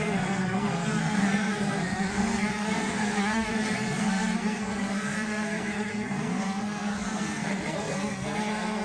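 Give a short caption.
Motocross bike engine running hard at high revs, its pitch rising and falling constantly with throttle and gear changes.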